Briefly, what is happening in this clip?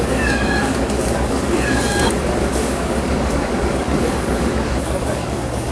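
Outdoor street-market background: a steady low rumble under distant voices.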